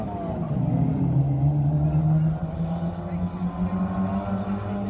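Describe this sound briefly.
1450-class race cars' engines running at speed, several revving together.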